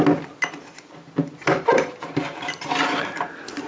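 Irregular clicks and clacks of hands working a multimeter and a small plastic contactor: test probes being set on the coil terminals and the meter being adjusted, with a cluster of sharper clicks a little under two seconds in.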